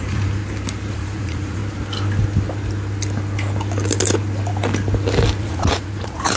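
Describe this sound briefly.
Close-up crunching and chewing of crispy battered deep-fried food: irregular crisp cracks with a few louder bites spread through, over a low steady hum.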